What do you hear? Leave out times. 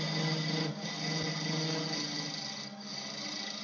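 Wood lathe motor humming steadily while a hand-held chisel shaves a spinning wooden blank, a dry scraping, rasping cut.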